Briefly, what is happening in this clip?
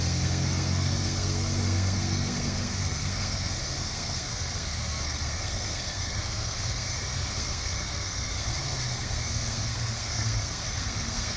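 Water fountain's central jet and ring of arcing jets splashing steadily into the basin, a constant hiss of falling water.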